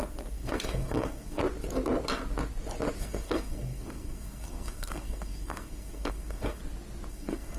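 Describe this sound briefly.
A person biting and chewing thin chips of dry, dense edible clay (the 'ryzhik' or 'sunflower' variety), a run of many small crisp crunches with a few short lulls.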